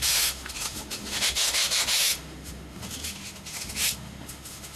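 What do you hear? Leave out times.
Sanding block rubbed back and forth over a green foam block in quick strokes, a scratchy hiss on each stroke, shaping the foam to size.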